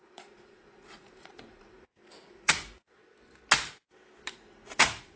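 Snap-fit clips of an Acer Spin 5 laptop's bottom cover popping loose as a pry tool works along the seam: three sharp clicks about a second apart, with a few fainter ones between them.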